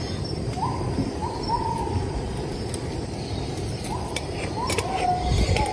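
A bird calling in short whistled, hoot-like notes, two runs of three or four, some rising at the start, over a steady low outdoor rumble. A few faint clicks come near the end.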